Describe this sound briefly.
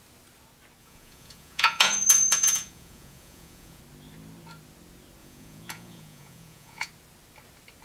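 Metal hardware clinking as a steel bracket, bolts and washers are handled and fitted against a cast-iron milling machine column.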